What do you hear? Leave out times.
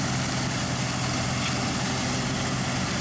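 Diesel tractor engines running loud and steady.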